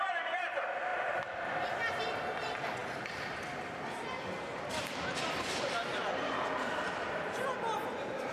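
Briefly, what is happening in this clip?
Ice hockey game sounds in an indoor rink: voices, with sticks and the puck clacking and banging against the boards.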